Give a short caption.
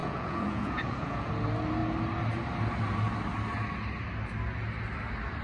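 Car engines and exhausts revving and accelerating away.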